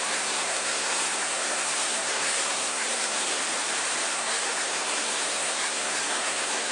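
River rapids rushing steadily: the continuous noise of whitewater churning through a slalom course.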